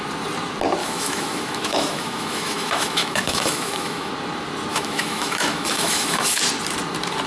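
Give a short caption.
Clear plastic clamshell packaging and a foil wrapper being handled while a mobile hotspot is unpacked: scattered sharp plastic clicks and clacks.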